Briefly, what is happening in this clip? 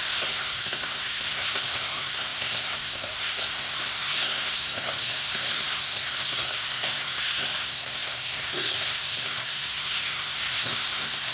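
Small prawns frying in hot oil in a metal karai: a sizzle that starts suddenly as they go into the oil and keeps up steadily, with small crackles and the scrape of a spatula stirring them.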